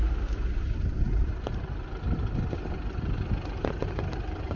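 Low, steady rumble of road traffic, with a few faint clicks scattered through.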